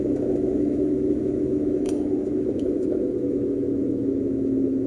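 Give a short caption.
Car engine and road noise heard from inside the cabin while driving: a steady hum whose pitch sinks slightly, over a low rumble.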